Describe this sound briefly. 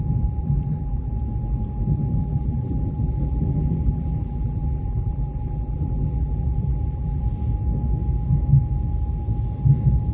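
Cabin sound of a Moscow Central Circle electric train (Lastochka) running along the track.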